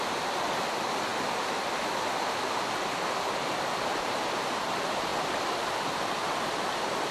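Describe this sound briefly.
Mountain stream rushing and splashing over boulders and small cascades, a steady, unbroken rush of water.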